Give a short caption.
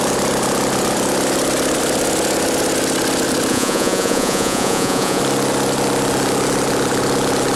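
Fiat 650cc air-cooled two-cylinder engine running steadily on a test bench, loud and unmuffled at close range.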